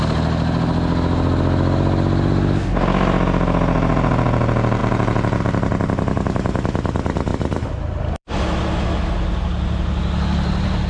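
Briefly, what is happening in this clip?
Brockway 260 truck's diesel engine, heard from inside the cab, pulling away and working up through the gears. The engine note climbs with each gear.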